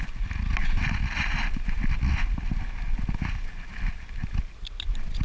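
A nylon dog harness being handled and its plastic back buckle worked on a dog: irregular scuffing, rustling and knocking, with one sharp click about half a second in.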